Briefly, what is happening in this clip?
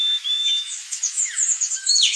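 Wild songbirds calling.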